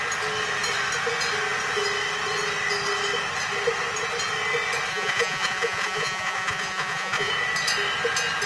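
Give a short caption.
Cowbells clanking irregularly as cows graze, over the steady hum of a generator.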